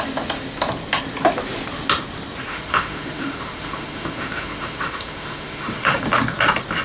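Wooden screwdriver turning wooden screws into a polished cherry wood toy, with scattered light wooden clicks and knocks and a quick run of them near the end.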